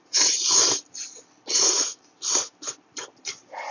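A person slurping instant curry ramen noodles: one long, loud slurp about half a second in, then a second slurp and a string of short sucking slurps.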